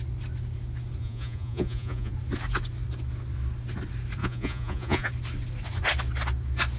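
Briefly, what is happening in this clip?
Hands kneading, pressing and stretching thick slime: scattered sticky clicks and small air-bubble pops.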